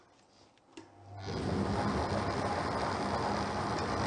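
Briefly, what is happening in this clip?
Lottery draw machine.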